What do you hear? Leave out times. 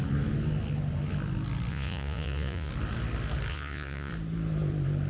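Racing quad bike engines on a dirt track.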